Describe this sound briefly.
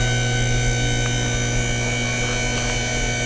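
Steady electrical hum, with several steady tones layered above it and no change in level.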